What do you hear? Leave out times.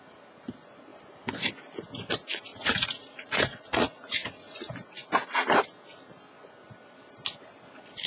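Cardboard shipping box being pried open by hand.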